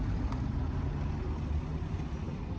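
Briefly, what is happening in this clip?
Street traffic: a motor vehicle's engine running, a steady low rumble.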